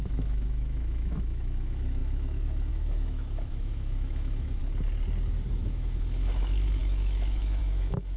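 A motor vehicle's engine runs steadily while driving slowly over a rough dirt track. A few knocks and rattles come a little after 8 seconds in.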